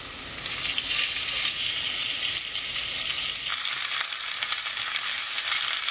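Hot sesame oil sizzling in an enamelled cast-iron Dutch oven as beef short ribs are browned. It is a steady frying hiss that grows louder about half a second in.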